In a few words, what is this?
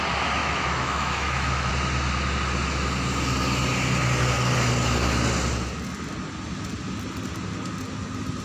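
engine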